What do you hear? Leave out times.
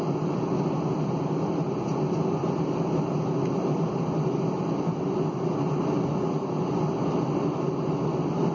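Steady cabin noise inside a Boeing 757-200 in flight: the even rushing hum of the engines and airflow past the fuselage, heard from a window seat over the wing.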